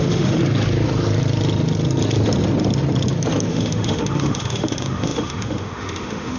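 A motorcycle engine passing close by. Its note drops in pitch and fades over the first few seconds, leaving light street traffic and wind noise.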